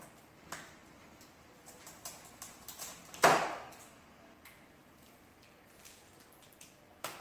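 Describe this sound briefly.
Plastic packing straps being cut and pulled off a cardboard box: three sharp snaps and scrapes.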